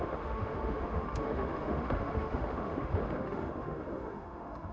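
Wind buffeting the microphone and tyre noise while riding a Vitilan i7 Pro e-bike along a paved street, with a faint steady whine underneath. The noise eases a little about four seconds in as the bike slows.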